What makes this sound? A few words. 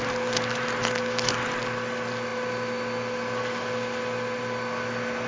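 vacuum cleaner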